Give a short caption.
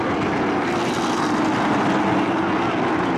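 A pack of race trucks running at speed on a paved short oval, many engines droning together, with a steady wavering pitch as the trucks circulate.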